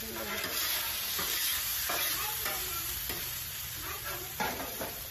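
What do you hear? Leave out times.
Food sizzling on a hot griddle with a steady hiss, broken by irregular clinks and scrapes of a spatula working the food.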